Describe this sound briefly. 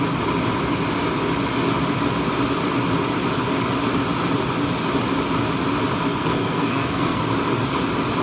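A steady low hum with hiss, like a running machine or fan.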